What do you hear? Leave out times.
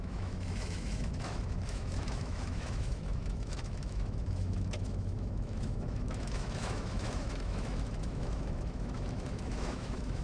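Rain striking a car's windshield and roof as many separate sharp ticks, over a steady low rumble of the car driving and wind.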